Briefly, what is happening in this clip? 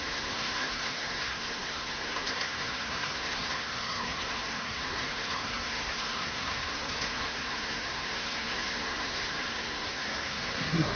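Heavy rain pouring down steadily.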